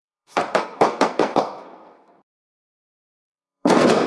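Fireworks: a quick string of six sharp bangs about a fifth of a second apart, each ringing out briefly, then after a gap of about a second and a half a single bang that trails off in a noisy crackle.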